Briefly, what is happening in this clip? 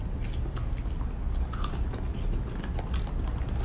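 Strawberries being bitten and chewed close to the microphone: a scatter of short, wet clicks and smacks over a low steady hum.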